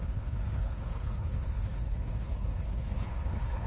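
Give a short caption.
Cab noise of a Class 187 (Bombardier TRAXX) electric locomotive on the move.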